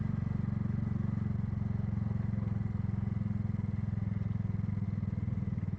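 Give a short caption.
Kymco People scooter's engine running at low riding speed.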